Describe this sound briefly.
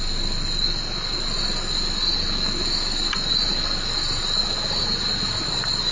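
Steady insect chorus.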